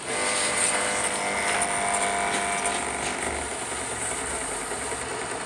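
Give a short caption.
Gas burner on a Rinnai stove hissing.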